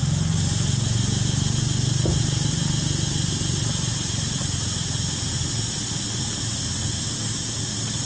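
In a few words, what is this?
insects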